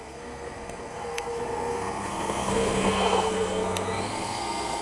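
Model Griffon TDX2000 hovercraft's lift fan and twin ducted propellers whirring as they spin up, growing steadily louder, with a whine that rises in pitch about four seconds in.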